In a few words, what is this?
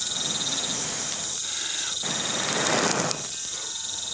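blowing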